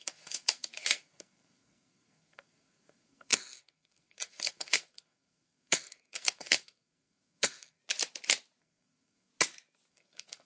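BB shotgun fired again and again at close range: a string of sharp cracks at irregular intervals, some followed closely by quicker clicks.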